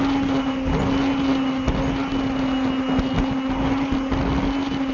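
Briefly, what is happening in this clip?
Makita CL108FD 10.8 V cordless stick vacuum running with a steady motor whine.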